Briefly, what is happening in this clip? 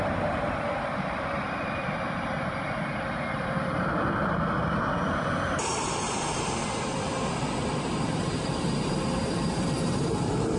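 Twin General Electric F414 turbofans of an F/A-18F Super Hornet running as the jet taxis.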